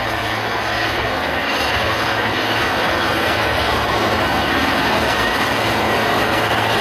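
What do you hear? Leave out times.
FiatAllis FA 200 crawler tractor's diesel engine working steadily while pulling a disc harrow, growing louder as it approaches.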